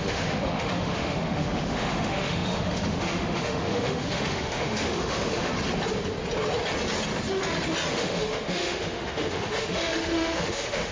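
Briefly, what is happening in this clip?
Freight train cars rolling past, their wheels clicking steadily over the rail joints.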